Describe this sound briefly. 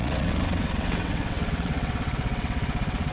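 John Deere GX75 riding mower's engine running steadily.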